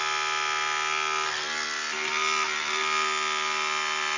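Soda Can Robug toy's small battery-powered motor spinning its off-centre quarter-circle weight, a steady buzz that shakes the can body. About a second in, the sound turns rougher for a second or two.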